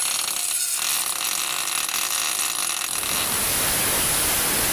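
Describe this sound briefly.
Small ball bearing spinning at very high speed: a high-pitched whine over a loud hiss, with sudden cuts between takes.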